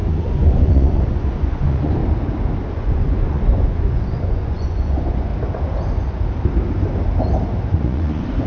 Soundscapes > Urban
under bridge loop
A loop of the soundscape ambiance under a large freeway overpass. Looped using REAPER.
bridge, car, disembodied, loop, overpass, traffic, truck